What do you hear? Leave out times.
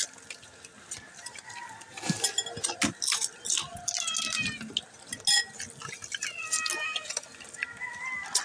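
Scattered sharp clicks and cracks of cooked crab shells being broken open by hand.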